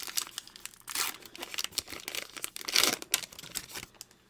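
A trading-card pack wrapper being torn open and crinkled by hand, in a run of rustling, with the loudest bursts about a second in and about three seconds in.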